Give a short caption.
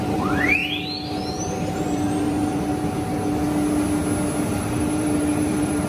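Holztek Pro-R1V9F CNC router machining a wooden door panel: a steady drone of the spindle and dust-extraction airflow.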